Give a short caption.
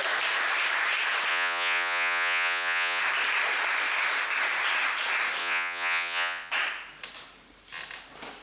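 Audience applauding.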